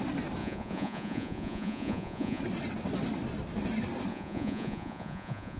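Passenger train coaches passing close by, their wheels rumbling and clattering over the rails, growing quieter near the end as the train moves away.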